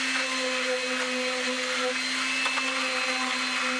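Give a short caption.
Concrete mixing machinery running loudly: the electric motor of a mortar pump's hopper mixer churning wet concrete, with a steady hum.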